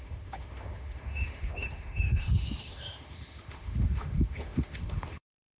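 Small lake waves lapping and knocking against shoreline rocks, with a few short, high bird calls in the middle. The sound cuts off suddenly near the end.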